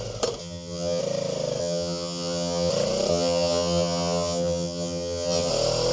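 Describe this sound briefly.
Suzuki V-Strom 650's V-twin engine running through its stock exhaust, revved repeatedly: the revs rise sharply and fall back several times between steadier stretches near idle.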